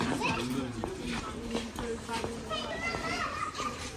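Background chatter of several people, children's voices among them, talking and calling out at a distance, with a few light taps.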